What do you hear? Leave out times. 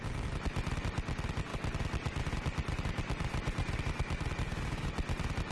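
Machine gun firing in one sustained automatic burst, a rapid, unbroken stream of shots at an even loudness.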